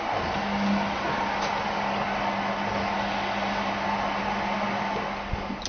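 A steady mechanical hum with one constant low tone, which stops abruptly just before the end.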